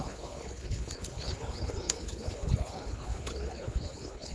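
Small birds chirping in short, quickly repeated notes, over a low rumble with a few sharp clicks.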